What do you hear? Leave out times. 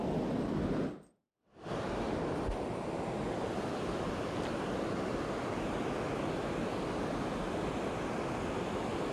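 Steady rushing of river water pouring over a low-head dam.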